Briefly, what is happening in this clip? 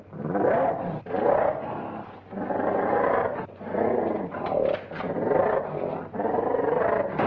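A film gorilla roaring and growling over and over in short loud bursts during a fight.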